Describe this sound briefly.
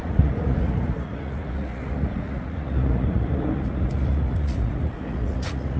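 City street ambience: a steady rumble of traffic and vehicles with faint passing voices. The background changes abruptly several times as one street recording gives way to another.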